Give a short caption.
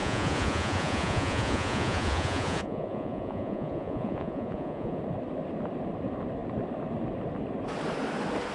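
Loud, steady rush of a mountain stream in spate, running high after a typhoon.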